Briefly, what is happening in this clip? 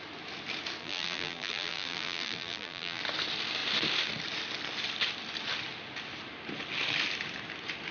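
Cardboard and plastic packaging rustling and crinkling as hands pull a boxed electric iron out of a shipping carton, with scattered knocks and scrapes.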